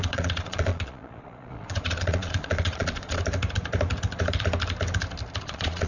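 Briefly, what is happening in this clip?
Mechanical keyboard being typed on fast and continuously, a dense run of keystrokes with a deep thock under a click.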